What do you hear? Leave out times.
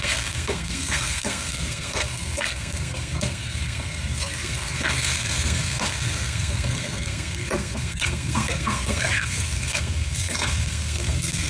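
Ground beef sizzling as it browns in a wok, stirred and scraped with a spatula, with frequent sharp clicks and taps of the spatula against the pan over a steady hiss.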